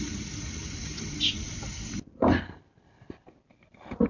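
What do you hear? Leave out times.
Long bamboo poles knocking and clattering against one another as they are lifted and dropped.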